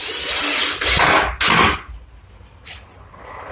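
Cordless drill-driver driving a screw into an MDF cabinet panel. The motor runs steadily for about a second, then comes in two short louder bursts half a second apart and stops about one and a half seconds in.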